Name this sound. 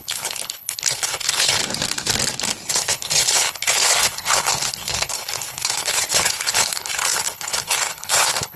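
plastic bag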